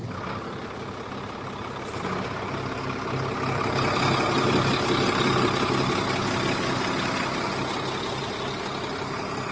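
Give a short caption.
Heavy diesel truck engine idling with a steady hum.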